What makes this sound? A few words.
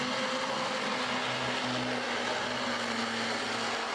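immersion blender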